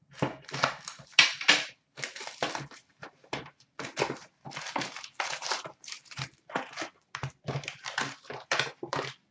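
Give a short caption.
A sealed hockey card box being cut and torn open and its packs pulled out.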